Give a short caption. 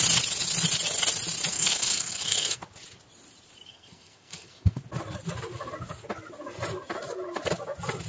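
Cloth rubbing and scrubbing on a circuit board, with handling scuffs and small knocks against the bench.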